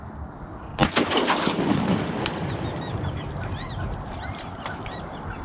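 A single shotgun blast about a second in, fired at a duck on the water, rolling away in a long echo across the open marsh. A few faint high chirps follow.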